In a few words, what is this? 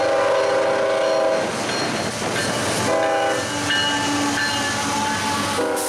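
train horn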